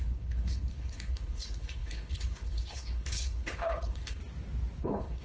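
Scissors cutting the tops off Japanese Pokémon card booster pack wrappers: a faint, irregular series of short snips.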